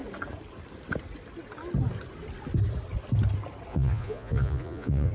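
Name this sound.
footsteps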